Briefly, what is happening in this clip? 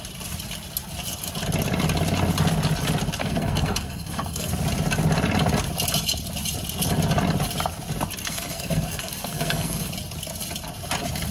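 Clear plastic saucer wheel rumbling as Djungarian hamsters run on it, the rumble swelling and fading, with a few short scratchy rustles of paper bedding.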